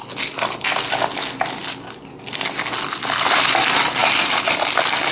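Clear plastic wrapping on a pack of plastic tumblers crinkling and crackling as it is handled, irregular, thinning out briefly about one and a half seconds in and busier in the second half.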